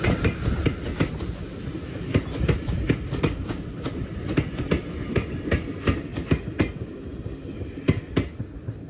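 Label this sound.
steam train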